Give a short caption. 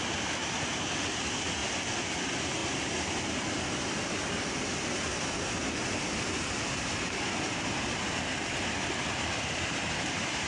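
Sea waves breaking on a rocky shore: a steady rushing wash of surf.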